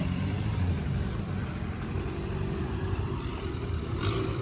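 An off-road 4x4 vehicle's engine running at low revs, its pitch shifting slightly, with a brief hiss about four seconds in.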